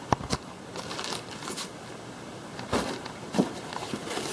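Foam packing inserts and plastic-bagged parts being handled in a cardboard box: a few sharp knocks and clicks, with short rustles and scrapes between them.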